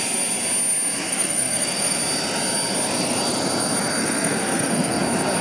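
PST 600R model jet turbine in a Falcon 120 RC jet running at a steady speed: a rushing blast with a steady high whine on top.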